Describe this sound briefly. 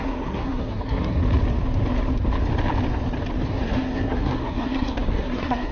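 Mountain bike rolling fast down a dirt singletrack: continuous rush of wind on the bike-mounted microphone mixed with tyre rumble over the trail.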